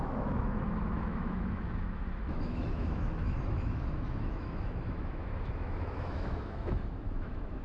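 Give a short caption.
Street traffic heard from a moving bicycle: cars passing, swelling and fading over a steady low rumble, with a few sharp clicks late on.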